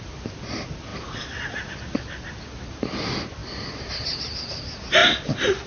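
Pomeranian snoring softly: faint wheezy breaths a second or so apart, one drawn out into a thin high whistle about four seconds in, with louder noises near the end.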